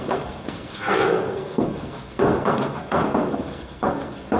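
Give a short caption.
Chalk writing on a blackboard: a run of irregular sharp taps and short scrapes as each letter is struck, each tap with a brief ring.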